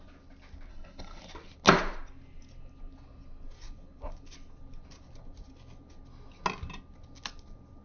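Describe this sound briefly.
Hand vegetable peeler scraping the skin off eggplants in short strokes, with soft knocks on a wooden cutting board. A sharper knock.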